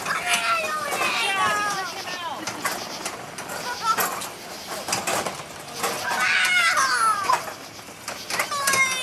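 Children's voices: excited, high-pitched shouts and squeals in several bursts, with no clear words.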